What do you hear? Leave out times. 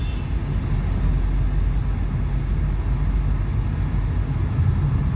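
Steady low rumble of a car's engine and road noise heard from inside the cabin, with vehicle horns in the surrounding traffic.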